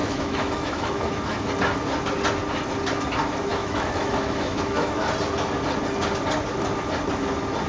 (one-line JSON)
{"title": "Moving Stairway, Metro Station Jacques Brel, Anderlecht, Belgium - Metro-Station Jacques Brel", "date": "2016-10-15 16:00:00", "description": "Moving Stairway and Ambiance of the Metro-Station Jacques Brel in 1070, Anderlecht/Belgium.", "latitude": "50.85", "longitude": "4.32", "altitude": "37", "timezone": "Europe/Brussels"}